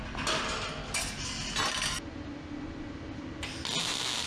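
A wire cattle panel clinking and rattling against the steel frame three times in the first two seconds, then, near the end, a YesWelder MP200 MIG welder's arc strikes and runs with a steady hissing crackle as the panel is welded to the square-tube frame.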